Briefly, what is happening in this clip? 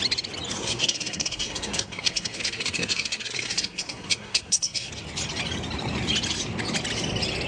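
A flock of parakeets chattering, with dense high chirps and squeaks.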